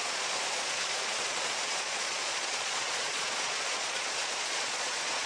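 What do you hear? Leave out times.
Small waterfall pouring onto rocks and a pool, splashing steadily without a break.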